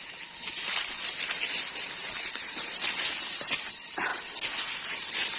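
Rustling of leaves and undergrowth brushing past, with a few sharp crackles in the second half, over a steady high hiss.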